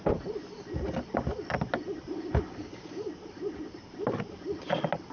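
Irregular sharp clicks and snaps of a knife cutting and breaking 3D-printed ABS plastic parts apart. A faint low wavering whir runs steadily underneath.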